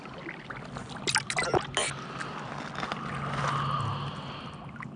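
Water splashing and trickling against a fishing kayak's hull. A few sharp knocks come between about one and two seconds in, and the splashing swells louder a little past the middle.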